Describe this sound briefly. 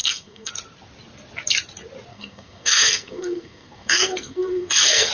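A person eating chow mein noodles close to the microphone: a series of short wet slurps and chewing smacks.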